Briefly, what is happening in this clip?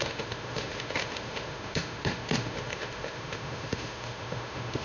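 Hot fat sizzling and crackling in a frying pan.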